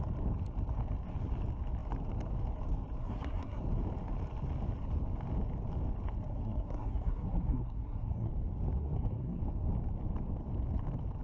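Steady wind noise buffeting the camera's microphone on a moving mountain bike, mixed with the rumble of tyres rolling over a dirt and gravel road.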